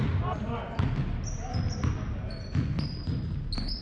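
A basketball dribbled on a hardwood gym floor: repeated bouncing thuds, with sneakers squeaking on the court and players' voices echoing in the gym.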